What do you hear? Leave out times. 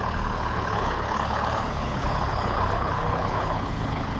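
John Deere 5101E tractor's 4.5-litre PowerTech diesel engine running steadily as the tractor drives around and away.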